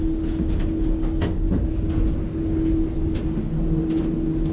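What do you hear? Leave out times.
Footsteps and wheeled carry-on suitcases rumbling and clicking over the floor of an airport jet bridge, with scattered sharp clicks. A steady low hum runs underneath.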